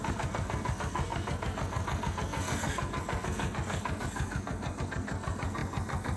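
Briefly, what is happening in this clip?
Stationary single-cylinder diesel engine running steadily with a rapid, even chug. An electric juicer motor runs underneath as carrots and beetroot are pressed into it.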